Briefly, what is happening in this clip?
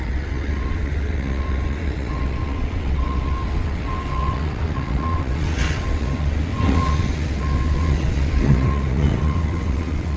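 A heavy truck's reversing alarm beeping over and over, over a steady low rumble of truck engines running.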